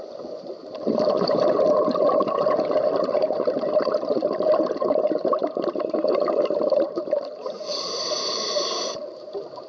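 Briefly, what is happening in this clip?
Scuba diver breathing through a regulator underwater.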